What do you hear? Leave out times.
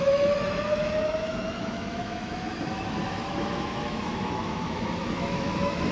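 SBB double-deck electric train pulling out and accelerating.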